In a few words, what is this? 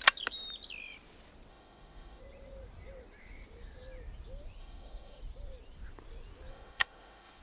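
air rifle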